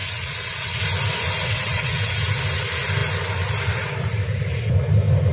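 Water poured from a steel pot into a hot, oiled wok, hissing and sizzling loudly as it flashes to steam. The loud hiss drops away about three and a half seconds in, leaving a quieter sizzle over a steady low rumble.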